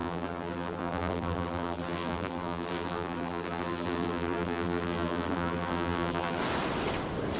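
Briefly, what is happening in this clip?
Ocean surf breaking and washing up the sand, swelling and easing wave by wave, with wind buffeting the microphone.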